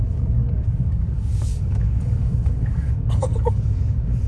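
Steady low rumble inside a Ford Bronco's cabin as it drives along a rough dirt trail: tyre, road and engine noise. There is a short hiss about one and a half seconds in, and a few brief squeaks a little after three seconds.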